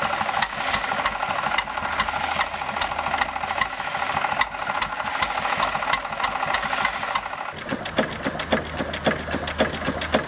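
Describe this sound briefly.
A small flywheel stationary engine running with a fast, even knock.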